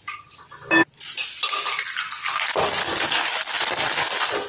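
Corn flakes frying in hot oil in a metal kadai: a sharp clank of the metal ladle against the pan about a second in, then a steady high sizzle with small crackles as the ladle stirs them, easing off near the end.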